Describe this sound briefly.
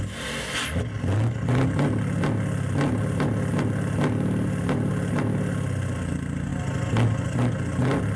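Scania 164L 480's V8 diesel revved again and again through an open straight exhaust pipe, the pitch climbing and falling back in long sweeps. A few short hisses come between some of the revs.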